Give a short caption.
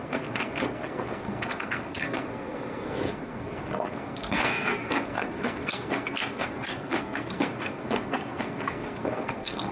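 Close-miked eating of ramen noodles and kimchi.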